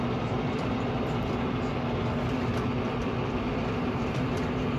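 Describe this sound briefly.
Volvo B9R coach's rear-mounted 9.4-litre six-cylinder diesel engine droning at cruising speed, heard from inside the passenger cabin with steady tyre and road noise.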